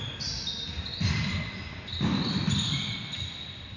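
Basketball bouncing on a hardwood gym floor amid players' running steps, with short high sneaker squeaks on the floor, ringing in a large hall.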